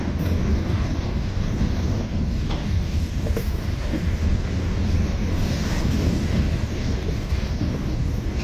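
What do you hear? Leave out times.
Freight train cars rolling past with a steady, loud, low rumble and occasional clacks from the wheels.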